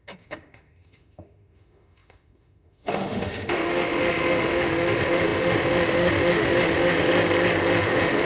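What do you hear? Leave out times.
Electric countertop blender blending a green mint-and-lemon drink.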